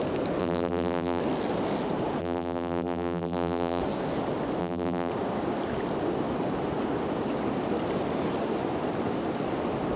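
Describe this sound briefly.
River water rushing steadily over a shallow grassy riffle.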